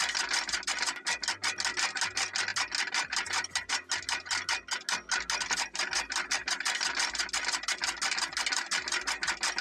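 Miniature chaff cutter driven by a small DC motor, its flywheel blades chopping grass as it is fed in, a fast even clatter of about eight clicks a second over the motor's hum.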